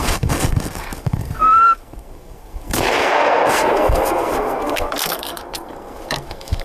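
A short whistle, then about a second later a single gunshot, its report rolling on through the forest for about two seconds as it fades.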